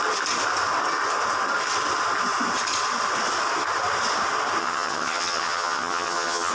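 Thin plastic produce bags crinkling in a few short bursts as garlic bulbs are picked into them, over a loud, steady hiss of supermarket background noise.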